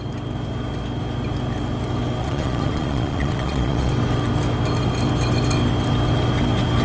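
Wire whisk beating an egg into thick melted chocolate and butter batter in a ceramic bowl: a quick, steady patter of strokes that grows louder over a few seconds, over a steady low hum.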